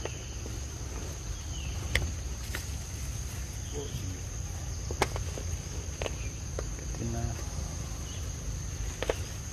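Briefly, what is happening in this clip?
Insects droning at one steady high pitch, over a low rumble, with a few sharp clicks scattered through.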